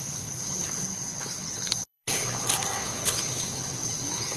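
Steady high-pitched drone of insects, with a few faint short chirps; the sound drops out completely for a moment about two seconds in.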